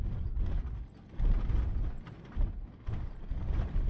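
A four-wheel drive's cabin on a corrugated dirt track: heavy low rumble coming in surges, with rattles and knocks as the vehicle shakes over the corrugations.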